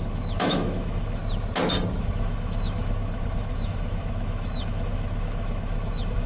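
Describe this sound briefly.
Diesel engines of a JCB 3DX backhoe loader and a Mahindra Arjun tractor running steadily while the backhoe digs.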